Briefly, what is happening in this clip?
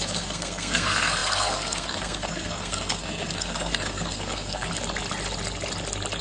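Chicken curry gravy bubbling in a steel pan, a steady watery sizzle, with a ladle stirring through it and lifting the pieces.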